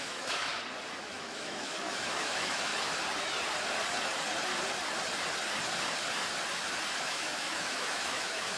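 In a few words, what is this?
fireworks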